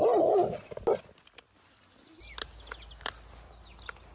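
Chocolate Labrador barking, a quick pair of barks then one more about a second in. Faint bird chirps follow in the second half.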